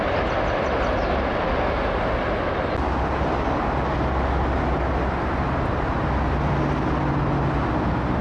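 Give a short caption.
Jet airliner engines.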